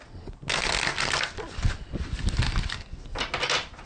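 An oracle card deck, the Crystal Mandala deck, being shuffled by hand in several quick bursts of card-on-card rustling, the longest and loudest about a second in.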